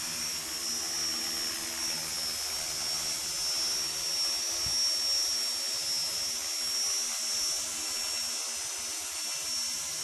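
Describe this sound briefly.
Electric RC helicopter (E-sky Honey Bee King 2) spinning up and hovering.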